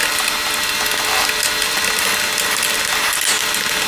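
Small screwdriver driving screws into the truck's threaded frame: faint scraping and light clicks of tool and screw, with a couple of sharper ticks.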